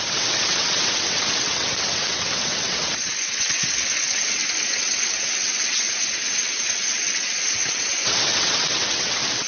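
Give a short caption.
Marinated fish sizzling as it shallow-fries in a flat pan, cut together with heavy rain falling; both give the same steady hiss, and the sound changes abruptly several times where the shots switch.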